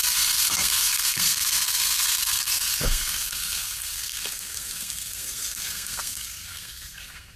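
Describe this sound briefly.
Sliced meat frying in a pan on a gas stove, a steady sizzle with fork scrapes and taps as it is stirred.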